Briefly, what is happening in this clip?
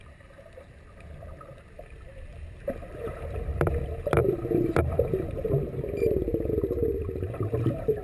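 Water sloshing and gurgling around a camera held just below the sea surface.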